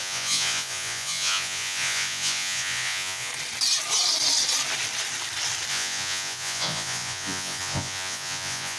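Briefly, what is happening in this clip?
Sliced chicken and onion sizzling in hot oil in a wok while a metal spatula stirs them, scraping and clicking against the wok now and then.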